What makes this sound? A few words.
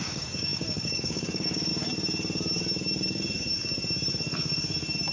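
engine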